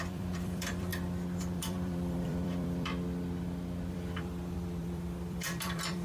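Scattered light metal clicks of a wrench against the rocker arm adjuster and lock nut of a small single-cylinder engine as the valve lash is set, with a cluster of them about five and a half seconds in. A steady low hum runs underneath.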